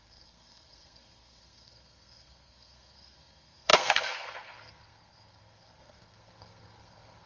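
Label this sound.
pistol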